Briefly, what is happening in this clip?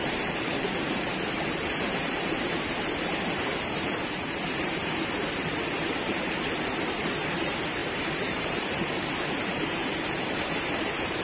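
Steady rushing of flowing water from a small muddy stream, an even noise with no breaks.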